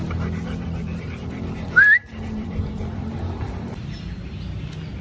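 A single short, high chirp rising in pitch, like a whistle, about two seconds in, over a steady low hum.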